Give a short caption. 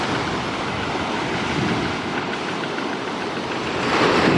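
Surf breaking and washing up a sandy beach in a steady rush.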